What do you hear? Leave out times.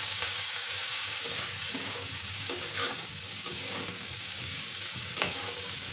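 Chopped onion and green chillies frying in oil in a kadhai, with a steady sizzle. A metal spatula knocks and scrapes against the pan as they are stirred.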